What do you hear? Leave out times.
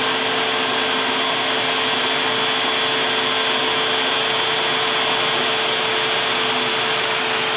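DeWalt 611 trim router turned down low on its speed dial, spinning a single-flute 1/8-inch bit that mills HDPE on a LowRider 2 CNC: a steady whine over an even rush of noise.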